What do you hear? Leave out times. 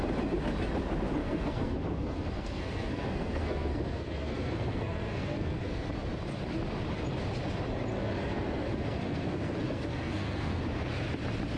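A mixed freight train of boxcars, coil cars and tank cars rolling past at close range, steel wheels running on the rails, steady in level.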